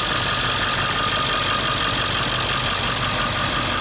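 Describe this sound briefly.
Ford 7.3 Powerstroke turbodiesel V8 idling steadily.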